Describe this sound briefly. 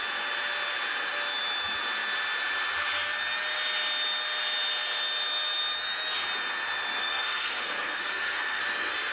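Dirt Devil Power Stick Lite stick vacuum in handheld mode running, its small motor giving a steady rush of air with a high-pitched whine as the nozzle sucks up crumbs from a tabletop, with a few low thumps along the way.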